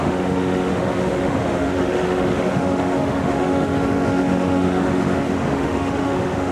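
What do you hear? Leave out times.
Airboat's engine and large air propeller running at speed, heard from on board: a loud, steady drone with many even tones.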